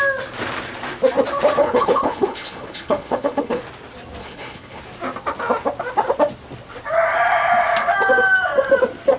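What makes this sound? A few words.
chicken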